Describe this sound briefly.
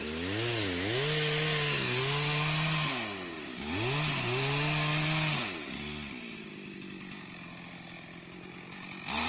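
Stihl MS440 two-stroke chainsaw revved hard in long bursts, its pitch dropping and climbing back quickly each time the throttle is let off and squeezed again.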